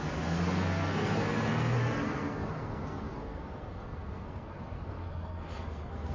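A car engine pulling away, its note rising and getting louder up to about two seconds in, then fading to a faint low hum as the car drives off.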